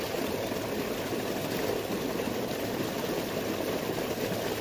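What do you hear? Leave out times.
Stream water cascading over boulders close by, a steady splashing rush with no let-up.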